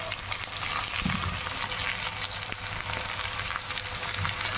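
Mixed vegetables (carrot, capsicum, peas and potato) sizzling as they fry in hot oil in a kadai: a steady hiss, with a few sharp clicks of a steel ladle against the pan as they are stirred.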